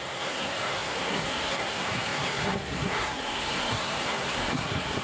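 CNC turning center running: a steady machine hiss and hum with a few faint clicks, as the turret brings the punch used as a firing pin in toward a blank's primer.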